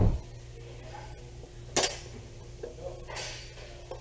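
Metal hand tools clinking and rattling in a tool tray as a torque wrench is taken out. There is a dull thump just after the start and a sharp metallic clack about two seconds in, over a steady low hum.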